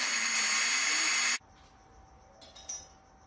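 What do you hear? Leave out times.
Metal lathe running steadily with a high whine while skimming a steel shaft a couple of thousandths of an inch down to size for a light press fit.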